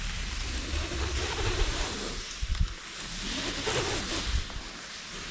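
Footsteps on a rocky cave floor, with a few low thumps, under a rushing noise that swells and fades twice.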